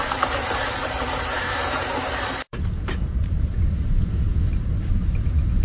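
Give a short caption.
Sea surf washing against a breakwater with a steady hiss.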